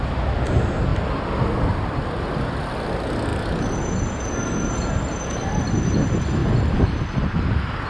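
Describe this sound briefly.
Steady rumble of road traffic on a busy city street, vehicles passing continuously.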